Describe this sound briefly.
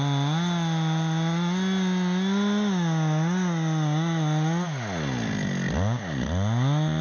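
Two-stroke chainsaw at full throttle cutting into a thick birch trunk near its base, the engine speed wavering under the load of the cut.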